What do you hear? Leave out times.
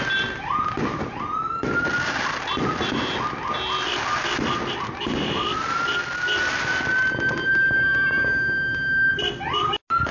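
Fireworks going off: repeated sharp bangs and crackling.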